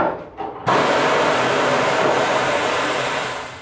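Steady hiss of compressed air from the tire changer's pneumatic bead breaker, worked by its pedal while breaking the tire bead. It starts suddenly about a second in, holds even and loud, then fades out near the end.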